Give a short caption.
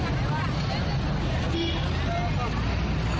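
Crowd hubbub: many voices talking over one another, over a steady low rumble.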